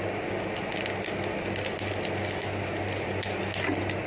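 Hand-operated idiyappam press being worked to squeeze wheat dough into strings, giving scattered sharp clicks and creaks over a steady low hum.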